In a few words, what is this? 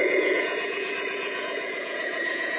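RC truck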